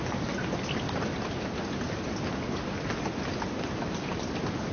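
Light rain and dripping water: a soft, steady hiss with scattered single drops ticking irregularly, one louder drop near the start.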